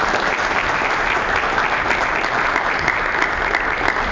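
A roomful of people applauding, many hands clapping steadily.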